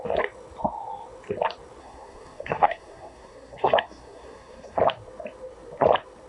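A person gulping down a drink in steady swallows, about one gulp a second, seven in all.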